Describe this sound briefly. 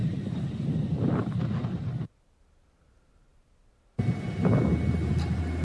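Oshkosh Striker ARFF fire truck running, a steady engine rumble heard from outside while its boom and turret are operated.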